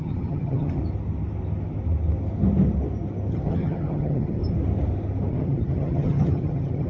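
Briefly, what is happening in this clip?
Electric express train running, heard inside the passenger car: a continuous low rumble of wheels on rail with irregular knocks.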